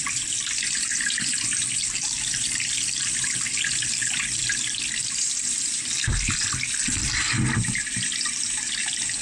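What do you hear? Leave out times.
Kitchen tap running steadily into a stainless steel sink as a rusty axe head is rinsed under the stream to wash off vinegar, with a few brief knocks and thumps as the head is handled.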